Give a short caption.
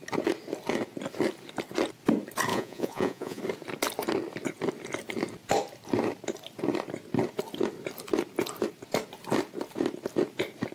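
A person biting and chewing a crumbly, dry slab dipped in thick grey paste: soft crunches and sharp crackling clicks in an irregular run of chews.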